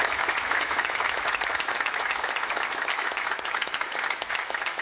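A small group applauding, with one pair of hands clapping close by.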